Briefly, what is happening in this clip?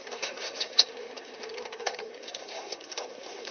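Scattered crunching and crackling of broken plaster rubble and dry twigs under a worker's rubber boots as he steps through the debris.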